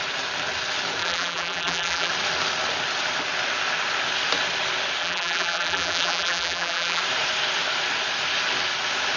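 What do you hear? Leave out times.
Chopped mushrooms and beef strips sizzling steadily in a hot wok as they are stirred with a spatula, with a couple of brief clicks from the spatula against the pan.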